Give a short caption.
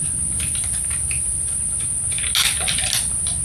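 A few small clicks and taps as a pressure washer's spray gun and wand are handled.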